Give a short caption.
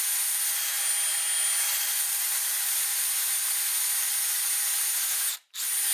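Hand-held electric drill running steadily as a small twist bit cuts pilot holes through a steel plate lubricated with cutting oil.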